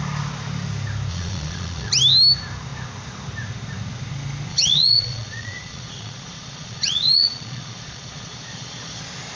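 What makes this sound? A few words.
canary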